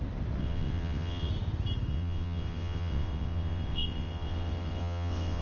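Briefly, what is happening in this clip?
Street traffic: cars passing with a steady low rumble.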